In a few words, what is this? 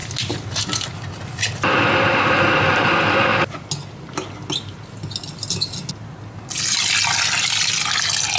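knife chopping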